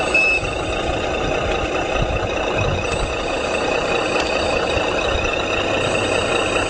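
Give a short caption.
1/12-scale RC JCB backhoe loader's simulated diesel engine running steadily.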